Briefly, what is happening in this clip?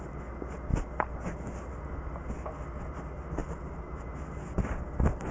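Handling noise: clothing rubbing over a body-worn microphone, with scattered clicks and knocks from a camera and a telescoping aluminium tripod being opened.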